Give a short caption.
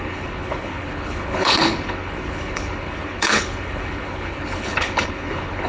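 Irregular clicks and knocks of plastic and metal parts as a medical computer cart's work surface and fittings are handled and adjusted.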